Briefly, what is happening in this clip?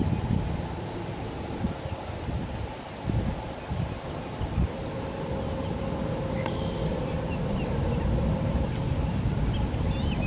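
Marsh ambience: a steady high-pitched insect drone over a low rumble.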